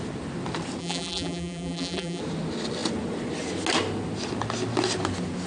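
Handling sounds of a thick booklet trading card being held and moved by hand: scattered light clicks and small rustles, with one sharper click about four seconds in.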